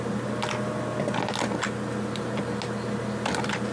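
Computer keyboard keys pressed in irregular clicks, a quick flurry of them in the middle: repeated Ctrl+Z undo presses in Revit.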